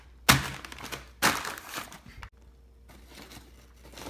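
Paper bag crinkling in two rough bursts about a second apart, then quiet.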